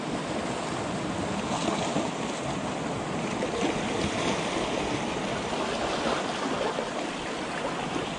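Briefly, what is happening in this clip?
Sea waves washing with wind on the microphone: a steady rush that swells slightly now and then.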